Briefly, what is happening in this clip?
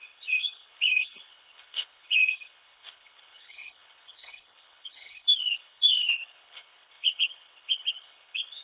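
Several songbirds singing and calling together.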